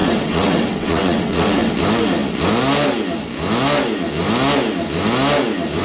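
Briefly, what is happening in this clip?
Bored-out OS FS-40s four-stroke glow model engine running on a dyno, a loud, fast buzz.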